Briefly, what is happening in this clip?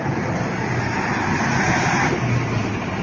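Convoy of military trucks driving past, engines running and tyres on the road, growing louder as they approach.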